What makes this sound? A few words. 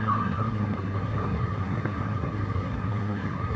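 motorcycle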